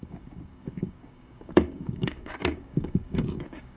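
Handling noises of an RC car motor being unclipped and lifted off a motor test stand: irregular clicks, knocks and rattles, with a sharp knock about two seconds in and another near the end.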